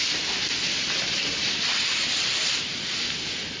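Fabric rustling in several short hissy bursts as a plaid cotton shirt is pulled on over a top.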